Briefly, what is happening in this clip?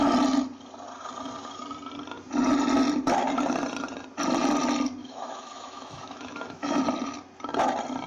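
A lion roaring in a bout: a few long, loud roars.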